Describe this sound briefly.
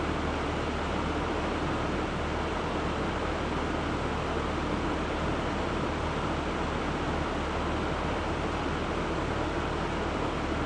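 Steady rushing noise with a low hum from the rolling-road dyno setup around a Ford Focus ST170; the engine is not being revved.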